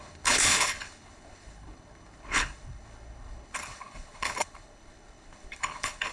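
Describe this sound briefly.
Hand work in a luthier's workshop.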